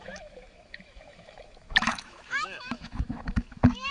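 Swimming-pool water splashing against a camera as it comes up to the surface: a sharp splash about halfway, then sloshing thumps and a louder hit near the end. A child's high voice squeals over it.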